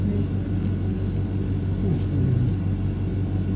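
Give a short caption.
Steady low machine hum.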